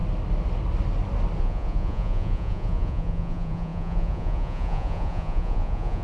Viale Miramare, Trieste, Italy - sea roar
seashore area heard from metal tube of a traffic sign